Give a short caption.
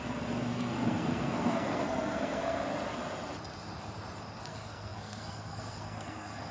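A motor vehicle going by.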